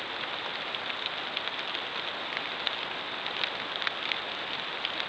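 Lowland paca moving and rooting in dry leaf litter: scattered light crackles and ticks, a few sharper ones near the end, over the trail camera's steady hiss and a faint constant high whine.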